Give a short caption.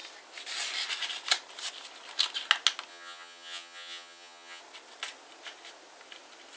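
Sheet of 15 cm origami paper being folded and creased by hand: faint, scattered crisp rustles and clicks, with a few longer rustles where the paper is worked harder.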